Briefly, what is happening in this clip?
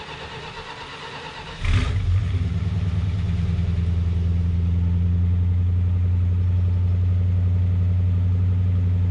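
1970 Dodge Coronet's 318 small-block V8 on a cold start.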